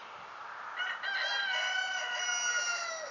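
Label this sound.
chicken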